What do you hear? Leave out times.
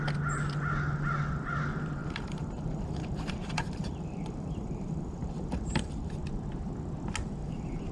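Sharp plastic clicks and knocks from a Moultrie corn feeder timer being handled and seated with its battery on the tray.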